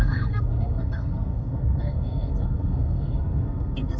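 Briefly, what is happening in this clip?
Car interior noise: a low engine and road rumble heard from inside the cabin.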